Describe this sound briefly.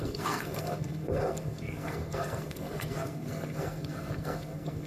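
Wooden spoon stirring thick chicken rice porridge in a nonstick pan, with scattered knocks of the spoon against the pan and two short hissing scrapes, over a steady low hum.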